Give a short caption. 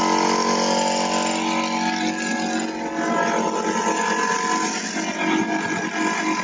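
Electric power tool running steadily at a constant pitch, with a hiss over it, starting abruptly; the work of drilling anchor holes in a concrete roof and blowing out their dust.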